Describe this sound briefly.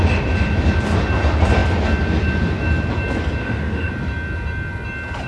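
Freight train rolling through a grade crossing: a low rumble of cars and wheels that swells and ebbs.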